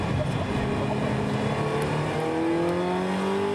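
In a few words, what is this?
car engine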